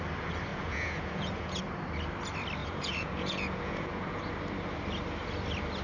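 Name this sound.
bird flock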